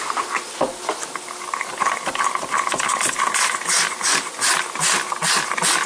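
Trigger spray bottle of Lime-A-Way cleaner squirting quickly over and over into a plastic tray to fill it, about two or three short hissing squirts a second. Before the run of squirts there are a few faint clicks of the nozzle and trigger.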